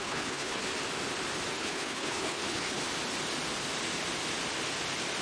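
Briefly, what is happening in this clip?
Waterfall and cascading stream water rushing steadily, an even, unbroken hiss.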